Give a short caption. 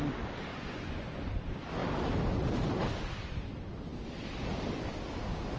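Sea waves washing in on a pebble beach, with wind buffeting the microphone.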